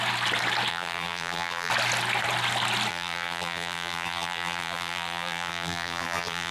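Water splashing and trickling in a fish tank as koi carp churn the surface feeding on floating pellets, with bursts of louder splashing about one and a half seconds in and near the end. A steady low hum runs underneath.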